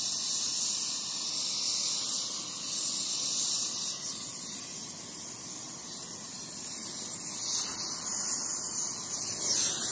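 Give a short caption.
Gas torch flame hissing steadily as it heats a new starter ring gear on a flywheel, so the ring expands enough to drop onto the flywheel for a shrink fit.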